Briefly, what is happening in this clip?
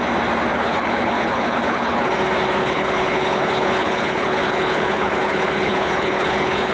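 Diesel engines of a JR Hokkaido KiHa 261 limited express railcar idling at a covered platform.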